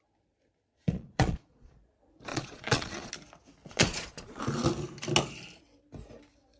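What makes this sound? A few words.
objects on desk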